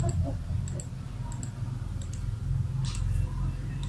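Computer mouse clicking, in quick pairs spread every half second to second, over a faint low steady hum.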